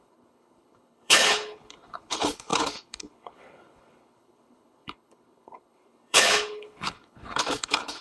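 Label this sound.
air rifle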